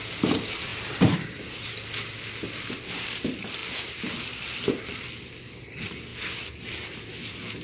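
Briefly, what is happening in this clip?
Footsteps of a person walking along a hard-floored corridor.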